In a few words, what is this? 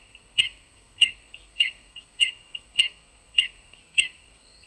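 eagle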